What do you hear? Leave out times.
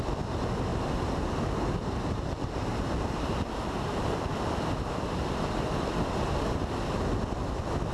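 Steady wind noise on the microphone of a Yamaha 250 dual-sport motorcycle riding at road speed, with the engine running underneath.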